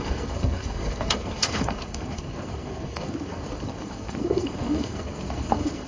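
A flock of domestic pigeons crowding together to feed: repeated low cooing in the second half, over a rustle of flapping wings, with a few sharp clicks, the loudest about one and a half seconds in.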